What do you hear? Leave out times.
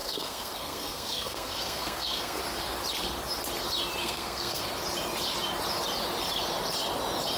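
Small birds chirping and twittering over a steady outdoor hiss.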